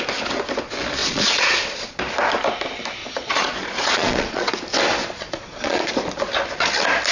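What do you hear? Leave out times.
Clear plastic blister packaging being pried and torn open by hand, crinkling and crackling irregularly as the toy truck is worked free.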